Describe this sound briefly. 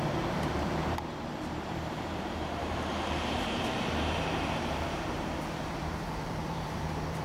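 Steady drone of running machinery with a low hum, continuous throughout.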